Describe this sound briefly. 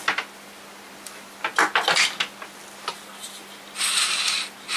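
Hands setting down multimeter test probes and picking up a soldering iron on a workbench: a string of clicks and knocks.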